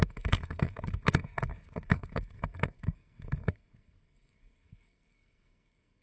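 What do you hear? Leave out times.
Wind rushing over a paraglider pilot's body-mounted camera microphone on the final descent, a steady noise that dies away as the glider lands.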